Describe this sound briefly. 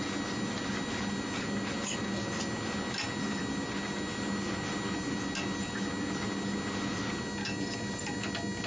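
Reid surface grinder running with a steady hum, while steel blocks clink and knock as they are set down on the chuck.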